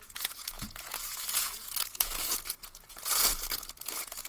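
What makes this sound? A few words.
foil wrapper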